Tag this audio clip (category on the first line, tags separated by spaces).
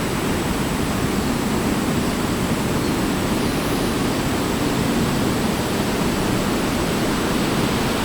Soundscapes > Nature
modified-soundscape weather-data Dendrophone artistic-intervention data-to-sound nature phenological-recording soundscape field-recording sound-installation raspberry-pi natural-soundscape alice-holt-forest